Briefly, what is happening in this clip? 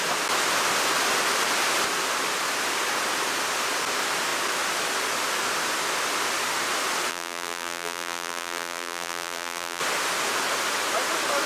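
Steady rush of running and splashing water in fish-farm tanks and bins.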